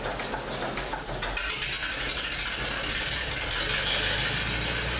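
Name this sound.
diesel engine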